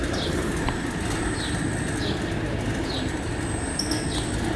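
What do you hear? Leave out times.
Outdoor ambience of small birds chirping again and again over a steady low background rumble.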